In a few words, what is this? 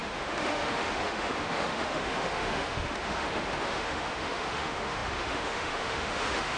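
rain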